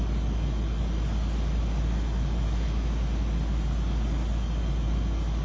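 Steady low rumble and hiss of room noise, with no distinct sounds.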